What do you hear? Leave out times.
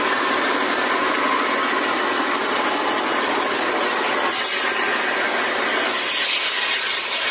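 Bench circular saw, belt-driven by a 24 hp diesel engine, ripping a palm log lengthwise: a loud, steady mix of engine and cutting blade.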